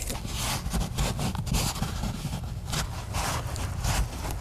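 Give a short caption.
Adhesive backing being peeled off hook-and-loop strips, and the strips pressed onto a carpet bed liner's bulkhead.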